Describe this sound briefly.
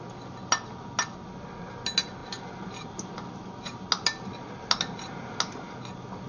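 A metal spoon scraping and clinking against a ceramic bowl as its contents are stirred and scooped into a pot.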